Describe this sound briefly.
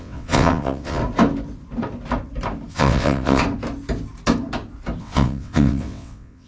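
Irregular knocking and clattering of a steel repair panel being handled and knocked into place against the car's toeboard for a test fit.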